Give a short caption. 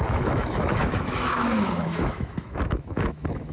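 A rally car at racing speed passes close by.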